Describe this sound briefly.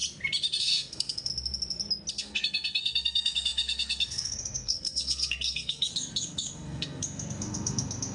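Caged long-tailed shrike (cendet) singing almost without pause, a loud stream of quick high chirps and rapid chattering trills, mixed with imitations of Eurasian tree sparrow calls.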